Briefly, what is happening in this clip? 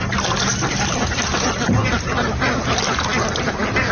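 A flock of white domestic ducks quacking, many short calls overlapping.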